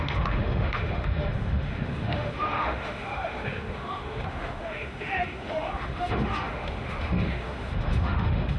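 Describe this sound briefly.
Voices of players and spectators calling and shouting across a rugby league field, several at once, over a low outdoor rumble.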